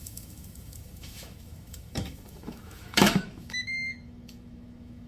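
Ninja air fryer being shut with a loud clatter just after three seconds in, followed right away by a couple of short beeps from its control panel as it starts cooking, and a steady low hum from it after that.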